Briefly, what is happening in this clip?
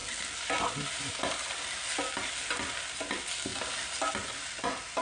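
A metal spoon stirs and scrapes basmati rice and rice noodles that are toasting in butter in a stainless steel pot. There is a sizzling hiss with frequent clinks of the spoon against the pot. This is the toasting stage before the rice is deglazed with broth.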